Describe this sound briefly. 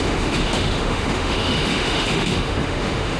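Inside an R160B Siemens subway car running along the track: a steady low rumble of wheels on rail with irregular clicks from rail joints, and a faint thin squeal from the wheels at times.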